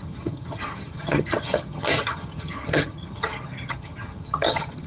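Eggplant slices being tossed and rubbed by hand in a plastic bowl, giving a few soft, irregular knocks and clicks about a second apart as the pieces bump each other and the bowl.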